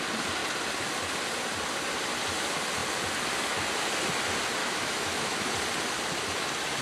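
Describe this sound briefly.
Breaking surf, a steady loud wash of rushing water.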